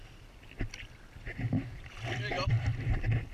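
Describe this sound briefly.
Sea water sloshing and splashing around a camera held at the waterline.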